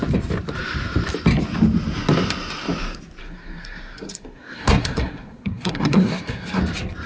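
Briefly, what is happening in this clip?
Hand-tool and parts handling under a furnace: irregular knocks, clicks and thunks as a nut driver is worked and a PVC vent pipe with a rubber coupling is pushed back onto the inducer outlet.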